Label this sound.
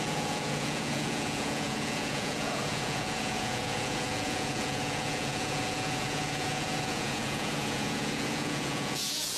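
compressed air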